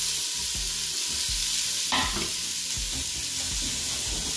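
Chopped red onion sizzling in hot oil in a stainless steel pot, a steady frying hiss. There is a single sharp knock about two seconds in.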